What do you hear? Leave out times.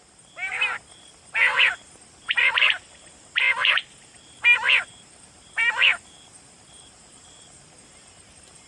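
Common quail calling: a quick run of short clipped calls.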